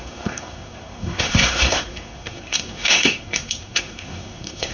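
A cardboard mailer box being handled and a small hand cutting tool being readied to open it: a series of sharp clicks and short rustles, loudest about three seconds in.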